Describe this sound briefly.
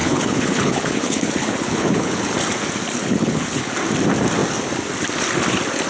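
Scrap-handling machinery working at a quay, heard with wind on the microphone: a steady low engine hum with scattered knocks of scrap metal.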